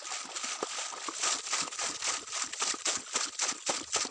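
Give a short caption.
Muddy water being poured out of a black plastic bucket, splashing into a shallow stream. Three long pours.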